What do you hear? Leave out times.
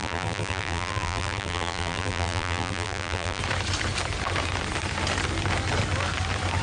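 Steady rain falling, with many small drop ticks, over a steady low hum.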